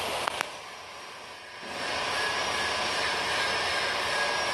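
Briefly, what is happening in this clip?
Metal-cutting band saw running with a steady hum and whine.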